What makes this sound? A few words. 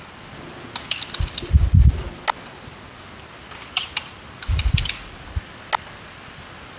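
computer keyboard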